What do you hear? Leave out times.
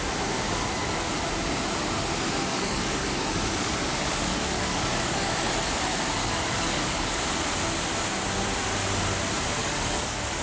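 Glacial meltwater torrent rushing over boulders: a steady, loud hiss of white water.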